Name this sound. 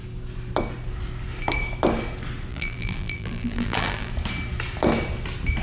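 dog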